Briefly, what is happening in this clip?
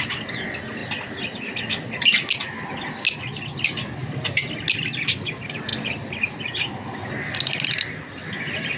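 Small caged parrots chirping and calling in irregular bursts of short, sharp, high chirps and screeches, with a few lower curved calls now and then.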